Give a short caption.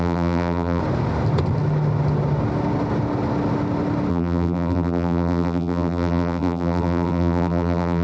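Chevrolet Corvette C7 Grand Sport's 6.2-litre V8 heard from inside the cabin at speed on track, over steady wind and tyre noise.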